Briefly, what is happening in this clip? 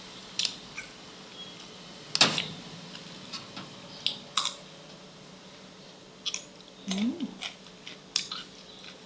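A person eating close to the microphone: chewing and biting into raw vegetables and sour fermented fish, heard as scattered sharp, irregular crunches, clicks and lip smacks.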